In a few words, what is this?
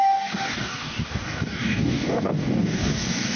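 steam locomotive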